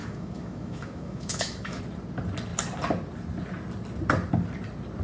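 Homemade slime being stretched and pressed by hand on a tabletop: faint, short clicks and pops, about six of them at irregular intervals.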